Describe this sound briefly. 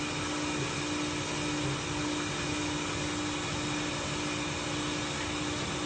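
Automatic light pole submerged welding machine running: a steady whirring hum with a constant low tone, and a few faint clicks.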